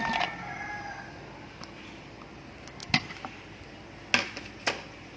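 Halved calamansi tipped off a plastic plate into a bowl of seasoned pork cracklings, the fruit landing in a brief burst of sound at the start. Three sharp clicks follow in the second half.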